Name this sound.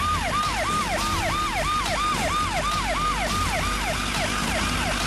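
siren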